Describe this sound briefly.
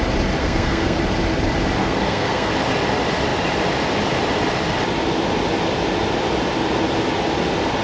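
Steady flight-deck noise of a C-17 Globemaster III in cruise: the even rush of air and engine drone, with a faint steady hum over it.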